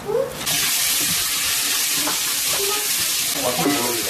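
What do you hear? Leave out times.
Food sizzling in a hot frying pan.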